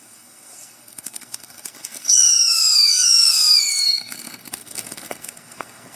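Consumer ground fountain firework: crackling sparks build up, then two loud whistles falling in pitch, each about a second long, start nearly two and a half seconds in, followed by scattered crackling.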